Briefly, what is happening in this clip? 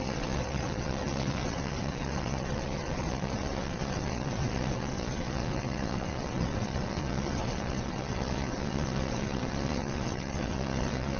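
Heavy rain and road spray hiss on a semi-truck's cab and windshield, with its diesel engine running steadily underneath.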